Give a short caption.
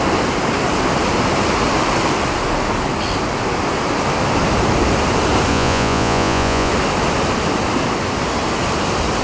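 Rough sea surf washing in and breaking against rocks below a cliff, a steady, continuous wash of waves with a low rumble.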